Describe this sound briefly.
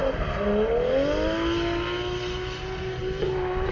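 Drift car sliding through a track's corners.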